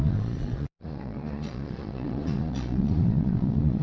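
Steady low rumble and hum of a supermarket's background: a level electrical hum beside refrigerated display cases and chest freezers, with a few faint clicks. The sound drops out completely for an instant about a second in.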